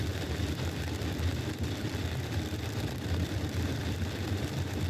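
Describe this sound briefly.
Steady in-cabin noise of a car driving through heavy rain: a low rumble with an even hiss over it from tyres on the wet road and rain on the car.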